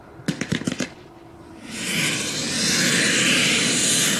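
A girandola's ring of rocket drivers with 14 mm chokes lights: a quick cluster of sharp cracks about half a second in, then from about two seconds in a loud, steady rushing hiss as the drivers burn.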